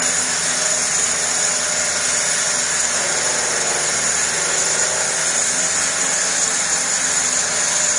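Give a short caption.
Walk-behind concrete floor saw running at steady high speed while its water-cooled diamond blade wet-cuts a concrete slab: a constant engine drone with grinding.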